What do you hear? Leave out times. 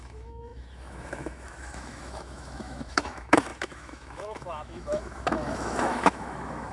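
Skateboard wheels rolling on smooth concrete, with several sharp clacks of the board's tail and wheels hitting the ground as tricks are popped and landed.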